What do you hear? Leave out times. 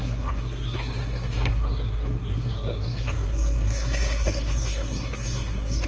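Newborn Jack Russell terrier puppies squeaking and whimpering faintly as they nurse: many short, high chirp-like squeaks scattered throughout, over a steady low hum.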